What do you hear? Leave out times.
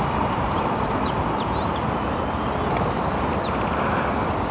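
Steady outdoor wind noise with scattered faint bird chirps.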